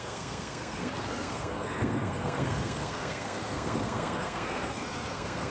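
Steady mechanical noise of an automated car-body assembly line, with industrial robot arms running as they move and handle body parts.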